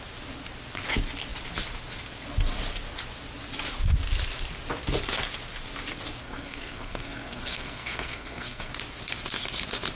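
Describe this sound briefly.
Basketball trading cards handled and flipped through by gloved hands: faint scattered clicks and brief rustles of card stock, a few of them sharper.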